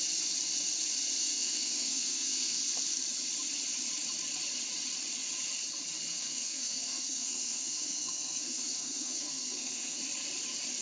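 Faucet running steadily, a stream of tap water splashing onto a painted test panel in a stainless steel sink.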